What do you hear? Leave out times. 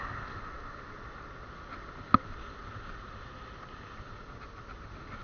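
Riding noise of a Zappy electric scooter picked up by a chest-mounted action camera.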